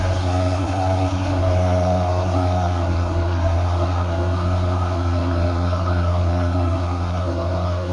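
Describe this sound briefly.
Massey Ferguson 375 tractor's Perkins diesel engine running steadily under load as it drags a leveller through wet paddy-field mud.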